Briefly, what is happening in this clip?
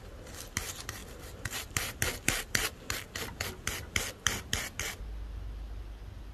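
A stiff brush scrubbing a rusty revolver cylinder fresh from an electrolysis bath, scouring off the loosened rust sludge.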